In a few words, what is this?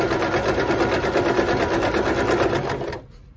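sewing machine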